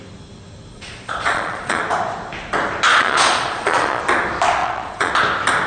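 Table tennis rally: the ball struck back and forth by paddles and bouncing on the Donic table, a run of sharp clicks about two to three a second with a short echo. The rally starts about a second in.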